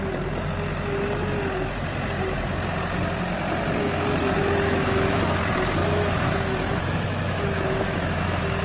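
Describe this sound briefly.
Skid steer engine idling steadily.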